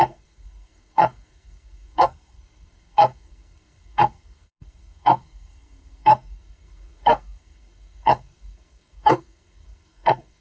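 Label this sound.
clock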